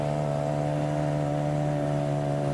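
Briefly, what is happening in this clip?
ATV (quad bike) engine running while being ridden.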